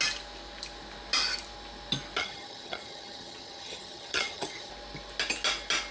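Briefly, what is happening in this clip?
Spoons and forks clinking and scraping against plates and bowls as people eat, in many short irregular clicks. A faint steady hum runs underneath.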